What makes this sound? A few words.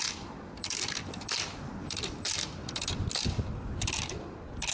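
rag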